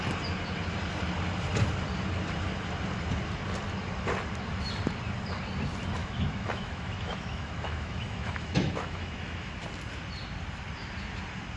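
Pickup truck engine idling steadily, with a few scattered footsteps.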